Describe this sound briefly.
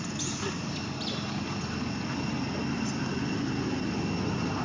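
Outdoor background: a steady low rumble that slowly grows louder, under two faint steady high-pitched tones.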